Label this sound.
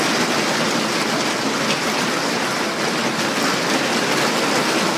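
rain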